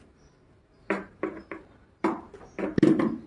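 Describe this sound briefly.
Irregular knocks, clinks and scraping from a ribbed steel rebar tangled in nylon netting and wire being pulled and worked by hand.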